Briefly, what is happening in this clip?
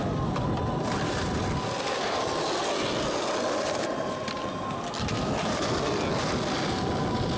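Skateboard wheels rolling over rough asphalt.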